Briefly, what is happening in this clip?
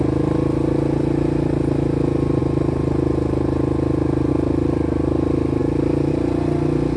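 Vehicle engine running steadily at cruising speed on an off-road trail ride.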